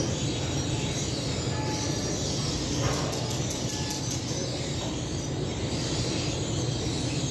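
Steady machinery noise of a commercial flatbread conveyor oven running under its extractor hood: an even hum and hiss, with a few faint clicks about two and a half seconds in.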